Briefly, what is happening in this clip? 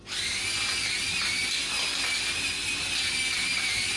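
Battery-powered electric spice grinder whirring in two runs.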